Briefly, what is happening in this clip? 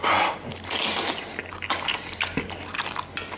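Close-miked eating: a man chewing mouthfuls of rice and soft braised beef tendon, with wet mouth clicks and smacking coming in irregular bursts.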